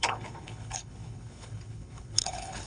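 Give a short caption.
Light clicks and rustles of a camera cable being pushed and worked into the plastic cable channel of a longarm quilting machine.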